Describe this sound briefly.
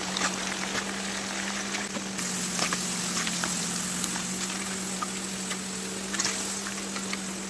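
Potato slices deep-frying in hot oil.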